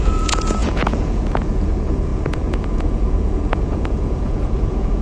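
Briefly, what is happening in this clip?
Car idling at a standstill, a steady low rumble heard from inside the cabin.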